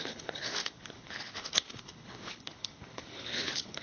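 Hand chisel cutting chips from a basswood block: a few short, sharp cuts, one about a second in, another near two seconds, and more near the end.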